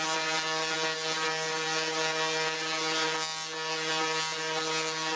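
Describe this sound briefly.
Dual-resonant solid-state Tesla coil firing, its spark discharges making a steady, pitched electric buzz.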